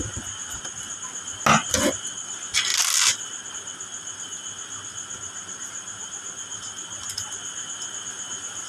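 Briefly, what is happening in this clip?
Screwdriver working the small screws of an automatic transfer switch's breaker module: faint scattered clicks and ticks of the tool on the screws and housing.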